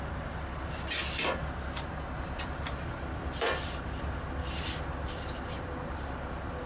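A few sharp metallic clicks and clanks from hands working in a diesel engine bay during an oil check, over a steady low mechanical hum.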